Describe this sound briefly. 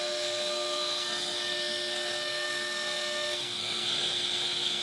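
CNC router spindle running with a steady whine as the bit cuts grooves into a sheet of board, over a steady hiss of cutting and dust extraction.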